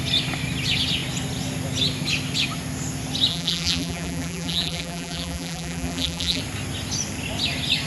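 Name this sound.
birds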